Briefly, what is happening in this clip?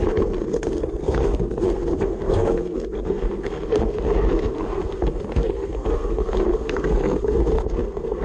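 Mountain bike riding fast over a loose, rocky gravel trail: a steady rumble of tyres and wind on the mounted camera, with frequent rattles and knocks from the bike over the stones.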